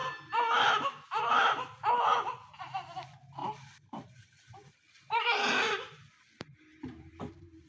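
Newborn baby crying: a run of short cries about one a second that fade out after about three seconds, then after a pause one longer loud cry about five seconds in.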